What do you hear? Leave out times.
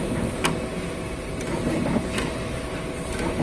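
Desktop soldering robot running, its motorised axes whirring as the soldering head moves between joints over a steady machine hum, with three sharp clicks.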